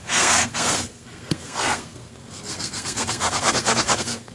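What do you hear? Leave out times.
Rubbing and scratching strokes against paper: a few separate scrapes.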